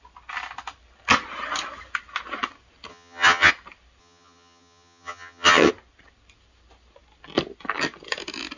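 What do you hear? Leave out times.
Plastic clicks, clacks and rustling of a Scorpion EXO-Tech convertible motorcycle helmet being worked by hand as its chin bar is swung down into the full-face position and back up again.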